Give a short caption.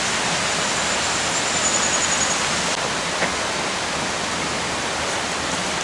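Steady rushing outdoor noise.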